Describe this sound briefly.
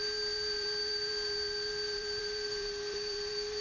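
Electric-converted Dynamax ducted fan, driven by a Neu 1527 brushless motor, running near full power with a steady high whine.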